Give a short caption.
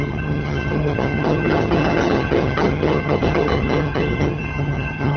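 Wheels clattering over a tram-and-rail crossing square in a steady run of clacks.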